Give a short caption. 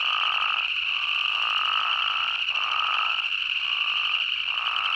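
Chorus of spadefoot toads calling.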